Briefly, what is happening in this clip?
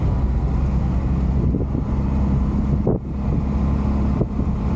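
JAC truck's diesel engine running under way, heard inside the cab, with road and wind noise.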